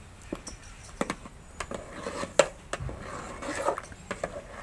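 Steel ladle stirring mango syrup in a steel pot, clinking and scraping against the pot in a run of scattered sharp clicks.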